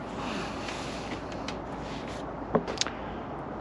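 Steady outdoor background noise with no distinct source, broken by a brief faint sound and a couple of short clicks about three seconds in.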